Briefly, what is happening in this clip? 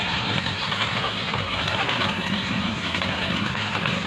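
Cubes of pork fat for chicharon deep-frying in hot cooking oil in a wok, being crisped: a steady, dense sizzle with scattered crackles and pops.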